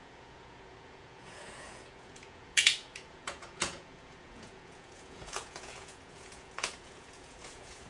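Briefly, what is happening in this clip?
Utility knife slicing through the wrapping and seals of a cardboard trading-card box, with handling of the box. The sound comes as scattered sharp clicks and scrapes.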